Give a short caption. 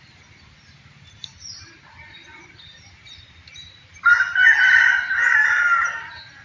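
Rooster crowing several times.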